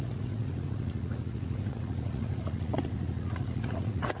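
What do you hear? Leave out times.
A steady low hum of an idling engine.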